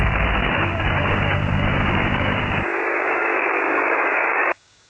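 Shortwave receiver static in lower sideband: an even, crackly hiss. About three seconds in, its low end is cut away as the filter passband is narrowed. Near the end it drops almost to nothing when a narrow CW filter is selected, leaving a faint steady tone.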